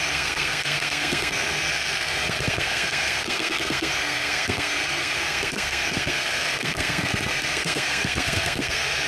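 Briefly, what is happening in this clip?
Computer keyboard keys clicking in irregular bursts of keystrokes as short lines of text are typed, over a steady hiss.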